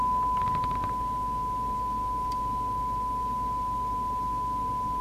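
Steady 1 kHz test tone from the York JCB863 FM CB radio's receiver, demodulated from the signal generator's 100 microvolt test signal and played through the radio's speaker while its S-meter is set up. It drops slightly in level about half a second in.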